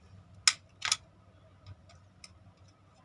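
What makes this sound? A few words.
light switch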